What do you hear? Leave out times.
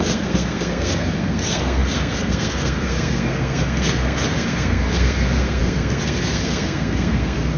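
Graphite pencil scratching on paper in many quick, short strokes, shading and filling in a drawing of hair.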